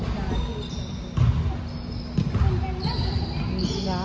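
Balls bouncing and being kicked on a hardwood gym floor, with two louder thumps about one and a half and two and a half seconds in, over background voices in a large gym hall.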